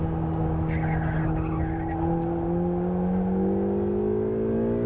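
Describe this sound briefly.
Ferrari 488 GTB's twin-turbo V8 driven hard on a track, its pitch climbing through long pulls with upshifts.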